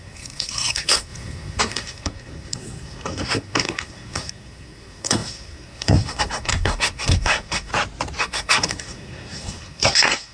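Close paper-crafting sounds: short rustles, taps and the peel and press of washi tape and paper stickers on a journal page. There is a quick run of light ticks in the middle and one sharper click near the end.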